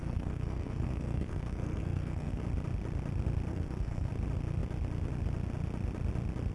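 Wind buffeting the camera microphone during skiing: a steady low rumble with hiss above it, unbroken and without separate events.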